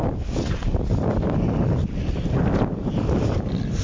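Wind buffeting the microphone in a steady low rumble, with footsteps swishing through wet grass about once a second.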